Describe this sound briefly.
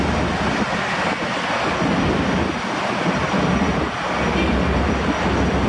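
Boeing 929 Jetfoil under way, its twin gas turbines running with a steady high whine and a low hum over a loud rush of waterjet spray and churned water.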